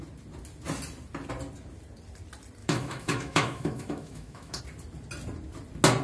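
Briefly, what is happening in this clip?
Scattered light knocks, clicks and rattles of hands and a small socket tool working the screws and back cover of a Drean Next front-loading washing machine. They come in small clusters.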